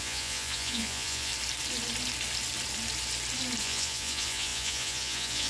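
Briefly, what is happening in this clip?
Ribeye steaks frying in hot butter and avocado oil in a nonstick pan.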